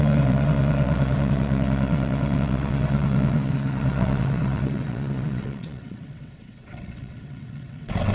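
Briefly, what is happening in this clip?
SAME Laser 110 tractor's diesel engine running while the tractor skids logs, its engine speed shifting up and down several times.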